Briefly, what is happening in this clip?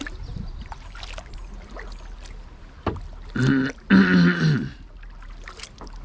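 Kayak paddling: the paddle blades dipping into and dripping on calm water.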